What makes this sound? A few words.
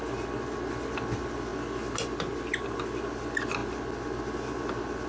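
lathe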